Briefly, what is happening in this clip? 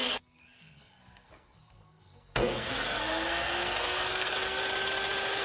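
Evolution dry-cut metal chop saw with a carbide-tipped blade, running and cutting steel: a scraping, rasping cut over the motor's steady whine.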